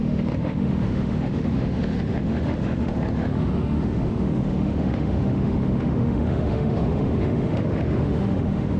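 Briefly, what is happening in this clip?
Dirt bike engine running steadily under way at cruising speed, mixed with the engines of the other dirt bikes and quad ATVs riding alongside.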